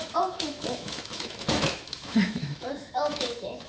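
Indistinct voices of a small child and adults, with a brief rustle of gift wrapping paper about halfway through.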